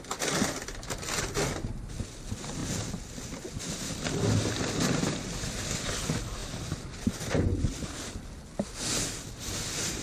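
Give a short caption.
Clear plastic trash bags rustling and crinkling as gloved hands pull them open and rummage through the packaged rubbish inside, with a few dull thuds.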